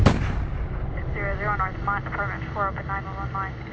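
A single loud gunshot bang right at the start. About a second later a voice speaks for a couple of seconds, sounding thin and narrow.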